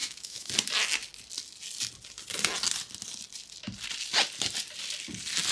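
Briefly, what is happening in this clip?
Plastic shrink wrap being torn and peeled off a boxed figure, with irregular crinkling and crackling throughout.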